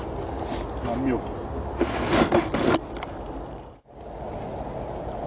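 Background voices talking quietly in short snatches over a steady outdoor hiss. The sound drops out for a moment near the end, then the hiss returns.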